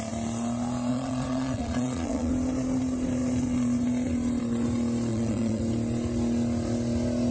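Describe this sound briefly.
Off-road 4x4 race vehicle's engine running hard through deep mud.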